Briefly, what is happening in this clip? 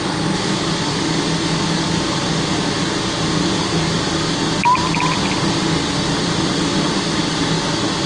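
Ambient soundtrack drone: a steady low hum with three brief high-pitched blips scattered through it.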